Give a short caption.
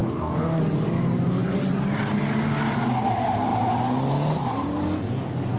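Drift cars on track: engines revving hard and easing off again and again, several engine notes overlapping, with tyres squealing as the cars slide.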